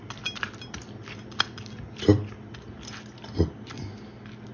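Kitchen knife slicing a cooked ribeye steak on a wooden cutting board: small clicks and scrapes of the blade through the seared crust, then a couple of duller knocks as the blade meets the board.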